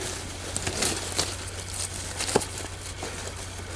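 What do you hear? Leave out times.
Dry leaves and brush crackling and rustling, with many small scattered clicks, as a deer carcass's head is handled and cut at the neck with a knife.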